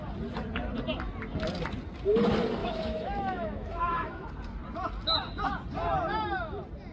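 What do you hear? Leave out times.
Players' shouts and calls on a jokgu (foot volleyball) court, short and repeated throughout.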